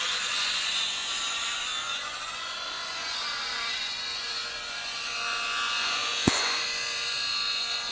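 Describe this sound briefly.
HobbyZone Champ micro RC plane's small electric motor and propeller buzzing in flight, the pitch wavering up and down throughout.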